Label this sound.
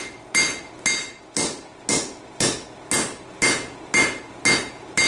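hammer and anvil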